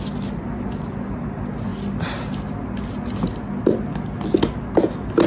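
Sharp plastic clicks and knocks as Dyson Airwrap barrel attachments are handled and set into their fitted storage case, several in quick succession in the last two seconds, over a low steady hum.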